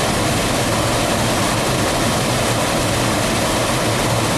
nasino, water fall
summertime, a small waterfall of the pennavaire river here sparkling into a small lake
soundmap international: social ambiences/ listen to the people in & outdoor topographic field recordings